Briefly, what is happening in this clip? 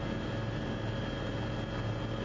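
Helicopter cabin noise in flight: the turbine engines and rotors make a steady drone with a strong low hum and several constant whining tones.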